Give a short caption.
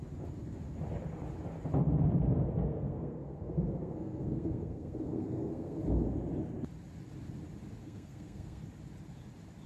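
Thunder rolling in long low rumbles that swell and fade several times.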